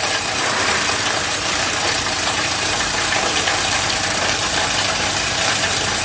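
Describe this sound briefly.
7.5 hp scissor-cut granulator running steadily and loudly, its rotor blades chopping material into the flakes that pour from its discharge.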